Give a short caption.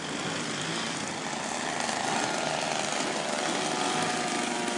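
Engines of several large radio-controlled aerobatic planes running at high throttle as they hang in a prop hover: a buzzing drone of several pitches at once.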